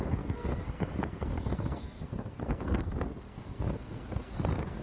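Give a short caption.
Wind buffeting the microphone of a rider moving at road speed on a bike, gusty and uneven, with road traffic running underneath.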